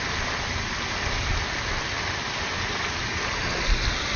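Steady, even outdoor hiss with no clear source, and a couple of faint clicks about four seconds in.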